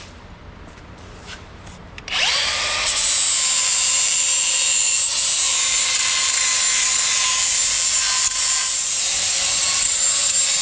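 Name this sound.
angle grinder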